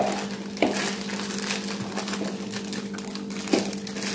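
Crinkling of plastic Oreo snack-pack wrappers being torn and peeled open by hand, with a few sharper crackles.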